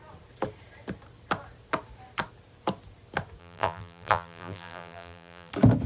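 Homemade soapy slime being squeezed and folded in the hands, giving sharp clicks and pops at an even pace of about two a second. About five and a half seconds in there is a louder, longer squish.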